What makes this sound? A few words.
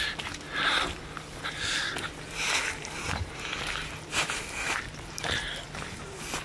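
footsteps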